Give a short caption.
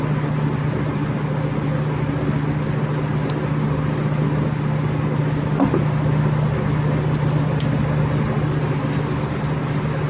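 A steady low mechanical hum.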